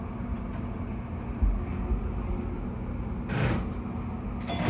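Cab of a stationary Keio 5000 series electric train: the steady low hum of its onboard equipment, broken by a short hiss about three and a half seconds in and a louder burst of noise near the end.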